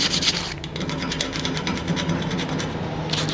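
Abrasive paper rubbed by hand back and forth over the face of a 52100 steel bar to clean it, making quick scratching strokes. The strokes ease off through the middle and pick up again near the end, over a steady low hum.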